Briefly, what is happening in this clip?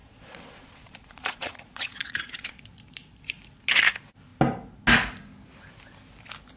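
Eggs being cracked into a bowl: a few sharp taps of shell against the rim, with the crackle of the shells breaking and being pulled apart in between.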